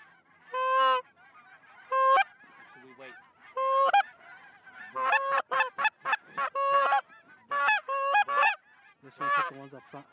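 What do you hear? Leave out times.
Canada goose honks.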